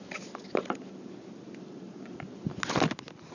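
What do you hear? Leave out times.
Small objects being handled.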